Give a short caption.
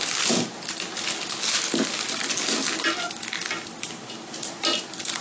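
Clear plastic wrap crinkling and rustling in irregular bursts as it is pulled and picked off a hockey stick blade, with a few sharper clicks.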